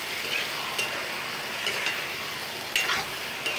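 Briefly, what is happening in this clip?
Raw chicken pieces sizzling as they fry in hot oil with onions and turmeric in a heavy black pot.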